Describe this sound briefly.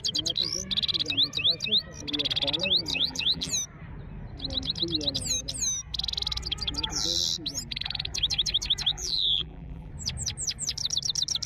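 Himalayan goldfinch singing.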